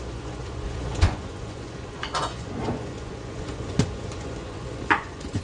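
Scattered knocks and clinks of kitchen utensils and cookware, with a loud thump about a second in and a few sharper clicks later, over a steady low hum.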